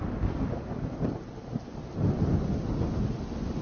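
Rolling thunder over steady rain, a thunderstorm. The rumble swells about a second in and again, loudest, a little after two seconds.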